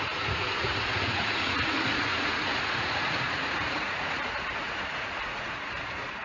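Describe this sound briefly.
Prewar Lionel tinplate train running fast on three-rail track: the die-cast 226E steam locomotive's motor and gears whirring and the passenger cars' metal wheels clattering steadily over the rails. It gets louder as the train passes close, with two brief drops in sound.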